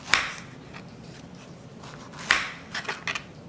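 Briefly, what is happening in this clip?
Knife clicking and tapping against a cutting board as peaches are sliced and cut into chunks.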